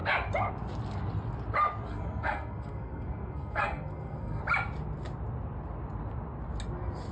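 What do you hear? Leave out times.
A dog barking.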